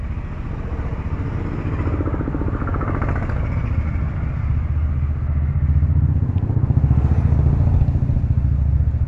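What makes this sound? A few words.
vehicle engine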